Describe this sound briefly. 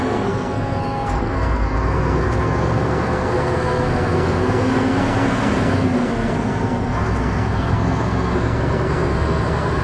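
Mack ENDT673 Thermodyne turbo-diesel of a 1978 Mack CF611 fire truck running under load, heard from inside the cab. It is a steady heavy rumble whose engine note slowly falls and rises a few times as the truck is driven through the gears of its Spicer 5-speed.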